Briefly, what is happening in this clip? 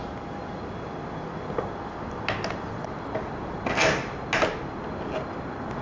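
Wooden jig and workpiece knocking against each other and the table as they are set in place on locating pins.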